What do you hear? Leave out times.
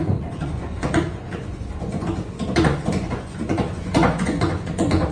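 Solo cello played with percussive bow strokes: irregular sharp clicks and taps over low held notes.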